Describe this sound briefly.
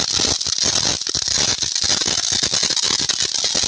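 Frisky Starburst consumer firework fountain spraying sparks with a dense crackle and hiss.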